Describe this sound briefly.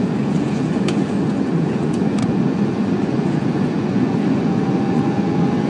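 Airbus A340-600 cabin noise on final approach: a steady low rumble of airflow and engines heard from a seat beside the wing.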